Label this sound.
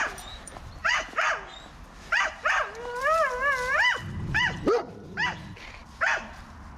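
dog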